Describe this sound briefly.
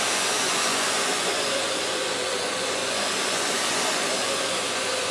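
Vax VCC-08A commercial tub vacuum cleaner's 800 W motor running steadily at full power just after being switched on: it has reset out of hush mode. Its whine dips and rises slightly in pitch a few times.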